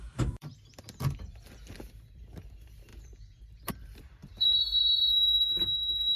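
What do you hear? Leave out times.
JCB 3DX backhoe loader's cab warning buzzer, sounded as the ignition key is turned: a click.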